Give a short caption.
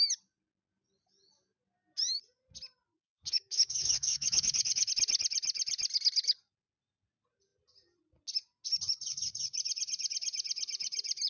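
Male olive-backed sunbird singing: two short down-slurred chirps.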